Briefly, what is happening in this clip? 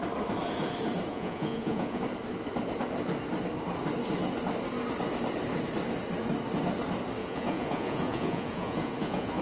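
A long electric express train running past on the tracks.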